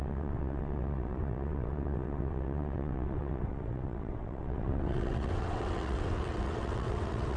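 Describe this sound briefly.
Steady low engine drone and road noise inside the cabin of a 2023 Cadillac Escalade V, its supercharged 6.2-litre V8 holding an even cruising speed.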